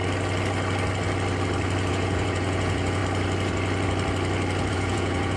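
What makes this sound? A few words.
car exhaust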